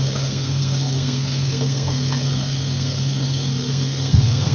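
Tap water running steadily into a bathroom sink, with a steady low hum underneath.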